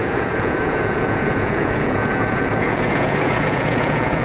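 Diesel locomotive running loud and steady as it pulls away, its engine giving a deep low hum.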